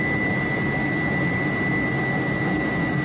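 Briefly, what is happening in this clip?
Indesit 6 kg front-loading washing machine spinning its drum with water still inside: water churning against the door glass over a steady motor hum with a high whine.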